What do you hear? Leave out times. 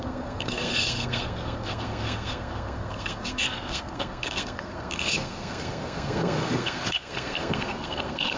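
Handling noise: scraping, rustling and scattered sharp clicks.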